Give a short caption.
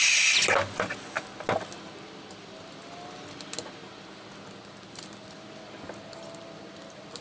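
Handheld heat gun blowing hot air onto a cured resin sculpture's base to soften excess resin.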